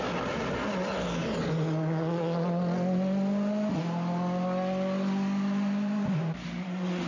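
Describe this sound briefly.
Rally cars, Ford Fiesta R5s among them, driven flat out. The engine note climbs hard through each gear and drops sharply at every upshift, again and again as the cars pass one after another.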